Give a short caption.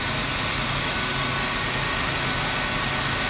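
Idling fire department vehicles: a loud, steady engine drone with a low hum.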